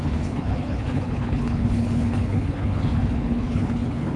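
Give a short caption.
Steady low rumble of city traffic with a constant low hum running under it.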